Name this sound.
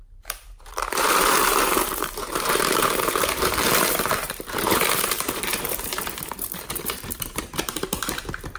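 plastic beads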